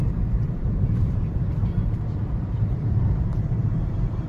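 Steady low rumble of road and engine noise heard inside the cabin of a moving Toyota car.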